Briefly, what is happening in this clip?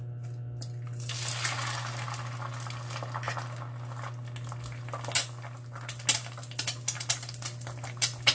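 An egg frying in oil in a ceramic-coated frying pan on an induction cooktop.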